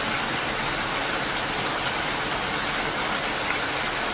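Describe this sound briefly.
Steady rain falling: an even hiss with no single drops or other sounds standing out.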